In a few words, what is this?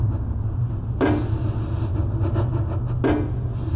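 knock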